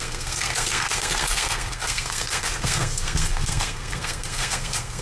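Foil trading-card packs crinkling and rustling as plastic-gloved hands handle and shuffle them, with irregular small crackles and clicks.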